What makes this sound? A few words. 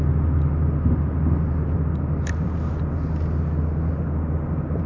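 fishing reel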